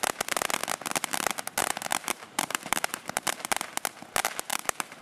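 Ground fountain firework spraying sparks: a rapid, uneven string of small sharp pops over a steady hiss.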